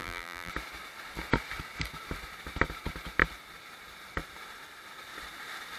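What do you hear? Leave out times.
Whitewater rapids rushing around an inflatable raft, with frequent irregular thuds, knocks and splashes.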